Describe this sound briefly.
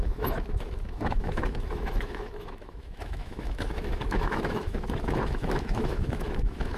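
ProPain Ekano 2 full-suspension mountain bike riding down a rocky trail: the tyres knock and rattle over rocks and slabs without let-up, with wind rumbling on the helmet- or chest-mounted action camera's microphone.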